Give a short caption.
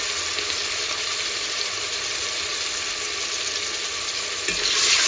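Sliced onions sizzling in hot oil in a steel pot. The sizzle is strongest right after they go in and slowly eases, swelling again a couple of times, with a few light clicks.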